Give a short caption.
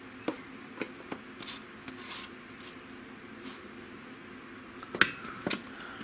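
Wooden spoon scooping stuffing out of an Instant Pot's stainless steel inner pot and pressing it into an aluminum foil tray: scattered soft taps and scrapes.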